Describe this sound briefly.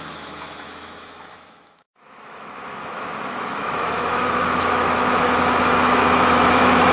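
Large farm tractor diesel engines running under way with mounted reversible ploughs.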